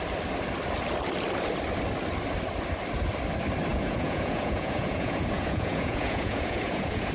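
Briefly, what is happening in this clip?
Small surf waves breaking and washing up a sandy beach in a steady wash of noise, with wind rumbling on the microphone underneath.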